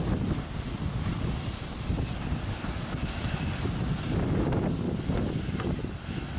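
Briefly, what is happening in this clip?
GWR 4200-class steam tank locomotive moving its train of coaches slowly along the track: a steady rumble of the engine and the rolling carriages, with no distinct exhaust beats.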